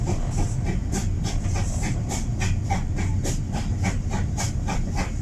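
Steam locomotive exhaust chuffing in a steady rhythm, about four beats a second, over the low rumble of the carriage running on the rails, heard from inside a coach.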